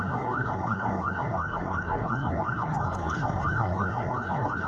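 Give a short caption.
Ambulance siren in a fast yelp.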